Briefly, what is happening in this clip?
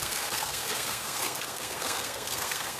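Fountain water splashing steadily into its basin, a continuous hiss of falling water.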